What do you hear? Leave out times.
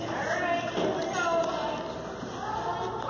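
Young children's high-pitched voices babbling and calling out in a large echoing room.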